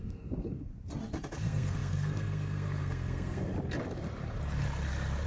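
Yamaha 70 hp outboard motor running, coming up louder about one and a half seconds in and then holding a steady drone as the skiff gets under way.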